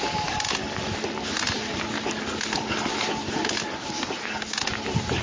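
A cyclist's heavy, rhythmic breathing while climbing hard on a mountain bike: short, hissy exhales about once a second.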